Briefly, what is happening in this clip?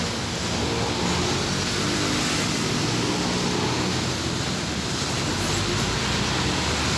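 City bus engine running close by as the bus moves past, over steady road traffic.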